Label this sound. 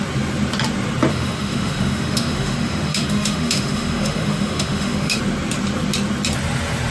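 spatula and glass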